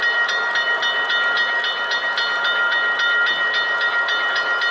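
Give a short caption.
A model railroad locomotive running on the layout.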